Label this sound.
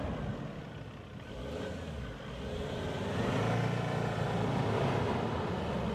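SUV engine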